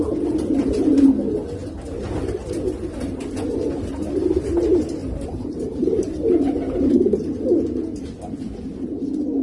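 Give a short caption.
Iranian pigeons cooing: a dense, unbroken run of overlapping low coos from several birds in a loft.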